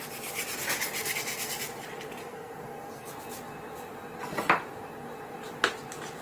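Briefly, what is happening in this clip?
Hand work on a doll part at a table: rubbing and scraping, with a handful of sharp knocks as wooden-handled carving tools are picked up and set down. A steady low hum runs underneath.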